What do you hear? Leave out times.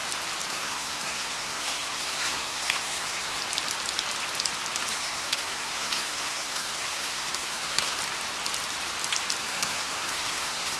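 Steady rain falling: an even hiss with many scattered sharp drop ticks.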